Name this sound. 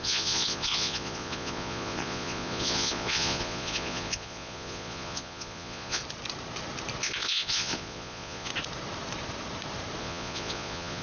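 plastic building blocks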